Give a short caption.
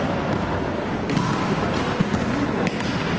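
Volleyballs being struck and bouncing on a wooden gym floor: irregular sharp thumps over a steady background hubbub, echoing in a large sports hall.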